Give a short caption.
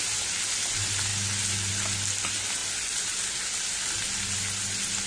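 Diced potato, onion, tomato and green chillies frying in oil in a pan: a steady sizzle, with a low hum that comes and goes.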